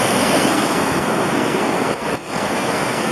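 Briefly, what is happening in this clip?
Steady rushing noise, heard in two clips cut together.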